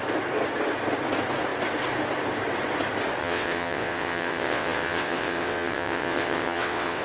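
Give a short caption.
Freight cars of a passing train rolling by with steady wheel clatter and a high wheel squeal.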